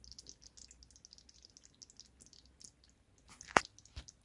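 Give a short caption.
Chicken-and-dumpling broth, thickened with cornstarch, simmering in a cast iron Dutch oven: faint, irregular small pops and bubbling, with a few sharper clicks here and there.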